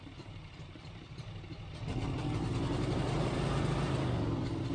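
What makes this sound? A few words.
mower engine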